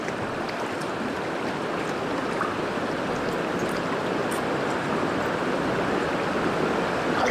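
Shallow, stony river flowing steadily. Near the end come a few splashing footsteps as someone wades out of the shallows onto the gravel.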